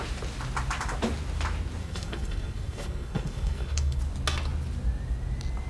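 Soft footsteps and small clicks and taps as a person walks to a fridge and takes a photo off its door, over a low steady hum.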